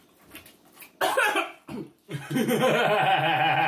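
A person coughs sharply about a second in, then gives a long, wavering moan, a reaction to the burning heat of extra-spicy chicken wings.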